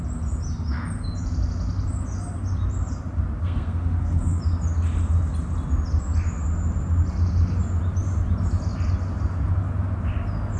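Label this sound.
bird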